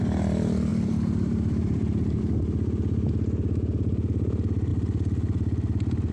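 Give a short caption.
A small motorcycle engine running steadily as the bike rides along, heard from on board.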